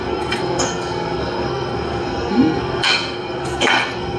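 Metal fork and spoon clinking and scraping against a dinner plate while eating: a couple of light clinks early, then two sharper ones about three and four seconds in.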